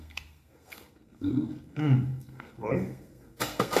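A man eating pig intestine, which he calls very crunchy, with a few short spoken words between mouthfuls. About three and a half seconds in there is a brief, sharp clatter.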